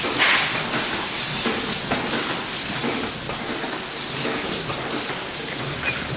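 Multi-lane tub-filling machine running on a production line: a steady hiss with scattered light clicks and clatter, cutting in abruptly just after the start.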